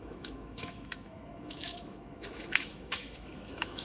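Loose stock tail tidy (number-plate holder) of a Yamaha R15 being moved by hand, giving a few faint, irregular clicks and clacks. It has so much play that it rattles.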